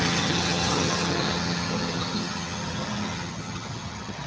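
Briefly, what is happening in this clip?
Road traffic: a vehicle's engine accelerating past.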